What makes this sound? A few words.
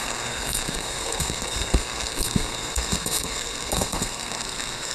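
computer keyboard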